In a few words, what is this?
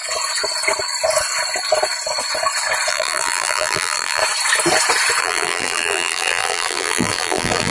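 running water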